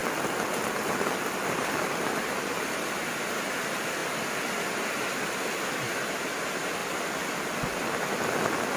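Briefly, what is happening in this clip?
Heavy rain pouring steadily on leaves, ground and an umbrella overhead.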